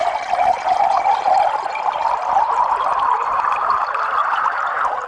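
Physics-based simulated sound of a stream of water pouring into a glass tank, splashing and bubbling, its pitch rising slowly as the tank fills. It stops abruptly near the end.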